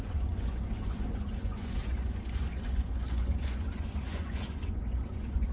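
Plastic packaging crinkling and rustling as it is handled, a run of short crackles strongest through the middle, over a steady low rumble.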